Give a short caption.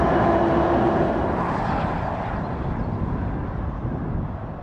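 Road traffic on a dual carriageway: lorries and cars passing at speed, a loud rush of tyre and engine noise.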